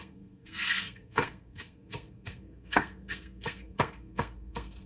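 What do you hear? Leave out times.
Chef's knife mincing garlic on a plastic cutting board.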